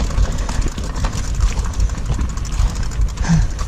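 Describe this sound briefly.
Mountain bike rolling over a bumpy dirt trail: tyres on loose earth with the chain and frame rattling in quick irregular clicks over the bumps, under a deep steady rumble of wind on the handlebar-mounted camera's microphone.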